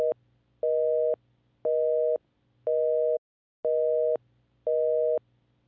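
Telephone busy signal: a steady two-note tone beeping about once a second, each beep half a second long, seven times. It is the engaged tone of a line already in use.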